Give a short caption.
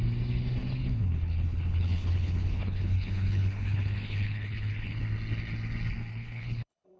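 Engine and tyre noise heard inside a moving car's cabin.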